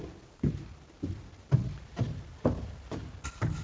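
Footsteps climbing bare wooden stairs, a steady pace of about two steps a second.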